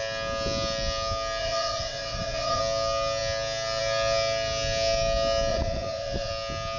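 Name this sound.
siren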